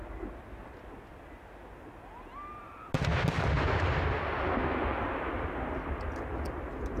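Fireworks display: a faint rising whistle, then a large aerial shell bursts with a loud double bang about two and a half seconds in. A long rolling echo follows, with a few small crackles near the end.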